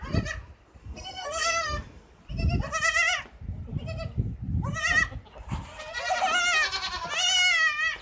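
Newborn goat kid bleating, several high, quavering bleats in a row, the last one long.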